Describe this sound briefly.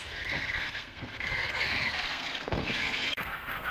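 After a brief silent gap and a sharp click, a radio-controlled crawler truck's electric motor and gear drivetrain whine steadily as the truck drives over ice and into a snow bank, with its tyres crunching through the snow.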